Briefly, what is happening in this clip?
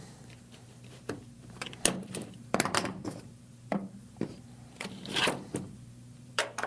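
Hands handling an HVAC hose set and scissors on a tabletop: scissors picked up, a plastic tie strap snipped, and the coiled refrigerant hoses with their brass fittings shifted about. The result is an irregular series of clicks, knocks and thunks.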